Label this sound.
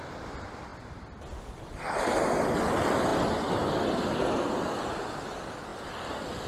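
ocean surf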